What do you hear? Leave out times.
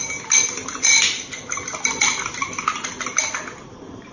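Metal spoon clinking and scraping against a small ceramic bowl as beaten egg is scraped out of it into a glass mixing bowl.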